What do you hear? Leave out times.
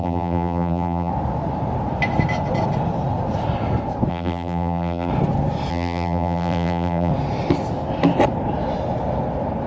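Steady scuffing and rubbing as a hand and arm work in the tight gap between a truck's frame and exhaust pipe, threading in an oxygen sensor, with a couple of sharp metal clicks.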